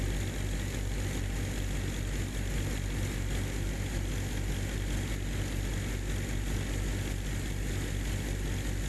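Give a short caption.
Small motor driving a miniature model wheat thresher, running steadily with a fast, even low hum.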